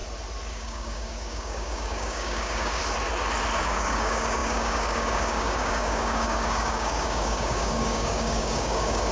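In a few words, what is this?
freight train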